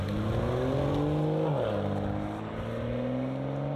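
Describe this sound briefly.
Cars accelerating hard away, one after another. Each engine note climbs steeply and drops back at every gear change.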